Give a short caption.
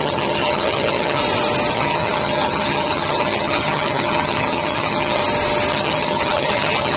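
Automatic glass edge polishing machine running: a loud, steady mechanical din with a constant whine through it.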